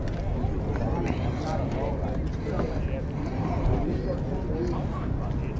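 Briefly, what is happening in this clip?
Indistinct talking from people nearby over steady outdoor background noise.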